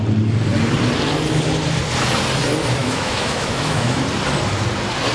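Racing trucks' turbodiesel engines running, with a loud rushing noise building about half a second in and easing near the end.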